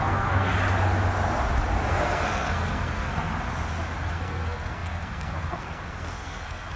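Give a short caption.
A flock of domestic hens clucking as they forage.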